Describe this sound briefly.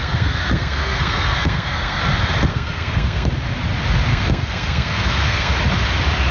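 Fireworks display.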